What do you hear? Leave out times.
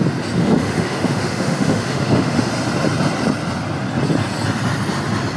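Freight train of double-stack container well cars rolling past: a steady rumble with irregular wheel clicks and clanks over the rail joints.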